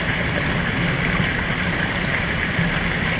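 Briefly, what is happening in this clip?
Small cascade on a stream pouring over rocks into a shallow pool: a steady rush and splash of water.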